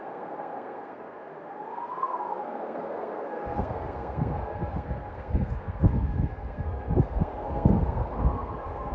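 A steady siren-like tone with two slow rising-and-falling swoops. From about four seconds in, wind buffets the microphone in irregular gusts, louder than the tone.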